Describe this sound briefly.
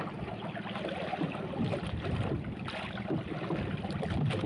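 Water slapping and knocking against the hull of a small boat on choppy sea, with wind on the microphone.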